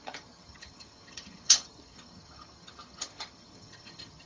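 Small irregular metallic clicks and ticks from a key turning the barrel screws of a violin's side-fitting chin rest clamp to unscrew it, with one sharper click about one and a half seconds in.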